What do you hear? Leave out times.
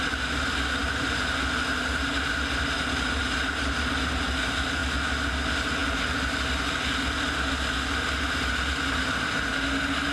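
Klimov TV3-117 helicopter turboshaft engine in a modified tractor puller, idling: a steady turbine whine over a broad, even rush.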